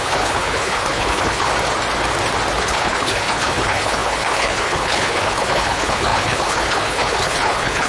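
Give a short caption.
Steady rain falling: an even, unbroken hiss with faint ticks of single drops scattered through it.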